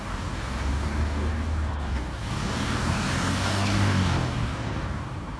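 Cars driving past on a street: engine hum and tyre noise, with one car going by loudest about three to four seconds in, its engine note dropping as it passes before it fades away.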